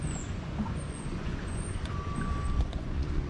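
Wind rumbling on the microphone over a steady outdoor background, with a faint thin tone heard twice in the second half.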